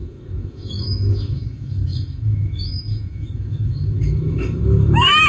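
A macaque gives one short, high call about four and a half seconds in, rising then falling in pitch over half a second. Faint chirps of small birds and a low rumble sit behind it.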